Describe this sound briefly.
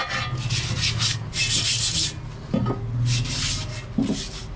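Filing on a raw cast-iron sewing machine body casting: long runs of rough, rasping strokes with short breaks between them, and a few sharp metal knocks.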